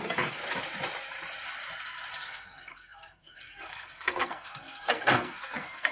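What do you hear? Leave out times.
JCB backhoe loader working earth: irregular knocks and clattering from the bucket and falling soil clods, with a hissing noise underneath.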